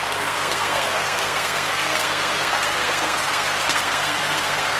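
Shallow river water rushing steadily over rocks, with a faint low hum underneath.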